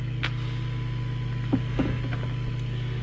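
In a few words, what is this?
electrical hum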